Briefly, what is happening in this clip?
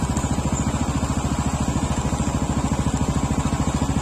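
JCB backhoe loader's diesel engine running as the machine drives along.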